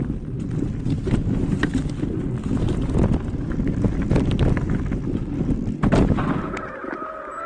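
An electric mountain bike riding over a forest dirt trail: a steady low rumble of tyres and wind on the microphone, with frequent sharp rattles and knocks from the bike. A heavier knock comes about five and a half seconds in. Soon after, the rumble drops away and a steady high whine comes in.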